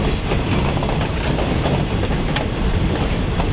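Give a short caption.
A freight train's cars rolling along the track, their steel wheels giving a steady loud rumble with occasional knocks.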